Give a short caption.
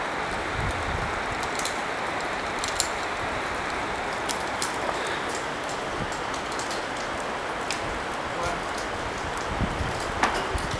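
Steady hiss of rain falling, with scattered light ticks throughout.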